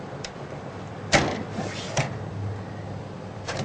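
Clicks and a brief scrape from circuit boards being handled in the Altair 8800b's bus card cage: a loud click with a short rustle about a third of the way in, another click a second later, and a quick double click near the end.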